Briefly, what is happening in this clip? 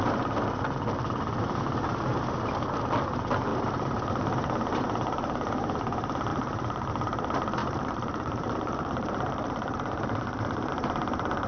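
Small narrow-gauge field railway locomotive's engine running steadily as it pulls along the track, with a few light clicks.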